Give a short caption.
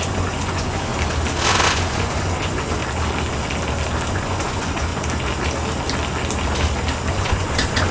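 Kimchi pork-bone stew boiling down in a pot on a portable gas burner: a steady crackling, bubbling hiss, with a low hum underneath.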